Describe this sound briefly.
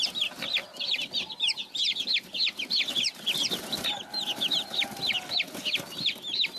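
Baby silkie chicks peeping: a dense, continuous run of rapid, high-pitched peeps from several chicks at once.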